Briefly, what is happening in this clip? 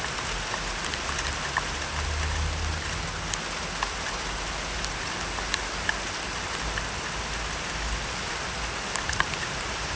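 Steady rain falling, with many individual drops ticking on a nearby surface.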